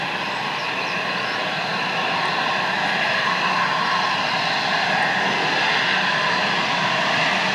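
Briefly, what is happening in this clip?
Airbus A321 jet engines at taxi power, a steady whine with several held tones over a rushing noise.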